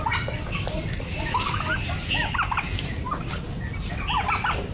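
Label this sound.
peafowl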